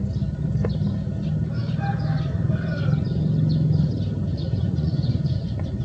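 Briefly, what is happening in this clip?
Outdoor village ambience: many short, high bird chirps over a steady low hum.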